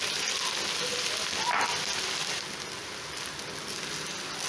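Stir-fried vegetables and chicken sizzling in a wok as cooked rice is tipped in and mixed with a spatula, with a knock at the start and a louder one a little under two seconds in.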